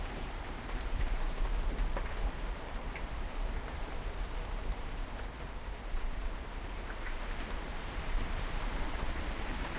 Soft Rain Loop
Light rain recorded in England. Distracting drips removed and seamlessly looped.